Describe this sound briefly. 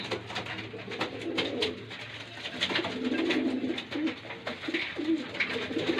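A flock of domestic fancy pigeons cooing continuously, many coos overlapping, with scattered sharp clicks throughout.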